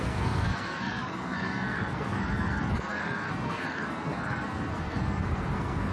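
A bird calling six times in quick succession, each call a short harsh arched note, the series fading toward the end, over low wind noise on the microphone.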